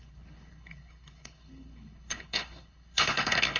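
A small plastic die rolled onto a wooden tabletop: a couple of soft clicks, then a quick clattering run of sharp clicks lasting under a second near the end.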